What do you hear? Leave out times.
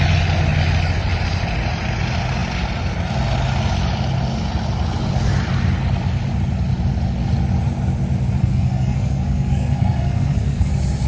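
Tank engines running as tanks drive past.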